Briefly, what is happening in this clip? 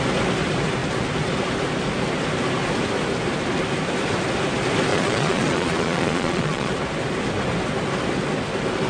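Steady rain falling, a continuous even hiss of water with no breaks.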